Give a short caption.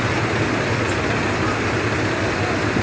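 Farm tractor diesel engine running at low speed.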